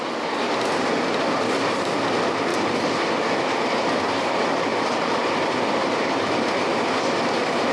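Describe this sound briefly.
JR West 223 series electric train running between stations, heard from the driver's cab: a steady rumble of wheels on rail.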